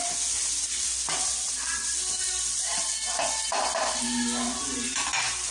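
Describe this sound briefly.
Chopped onion sizzling as it fries in a nonstick wok, stirred with a spatula that scrapes across the pan and knocks against it with a few sharp clicks.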